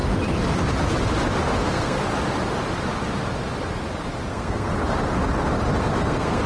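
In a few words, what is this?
surf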